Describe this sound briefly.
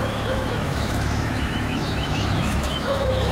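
Small birds chirping repeatedly in short notes, over a steady low rumble, with a few sharp clicks or rustles.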